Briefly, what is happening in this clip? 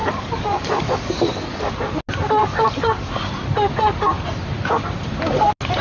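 Chickens clucking.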